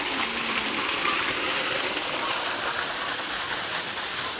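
Water gushing from a large pipe outlet and splashing into a concrete pool: a steady rushing.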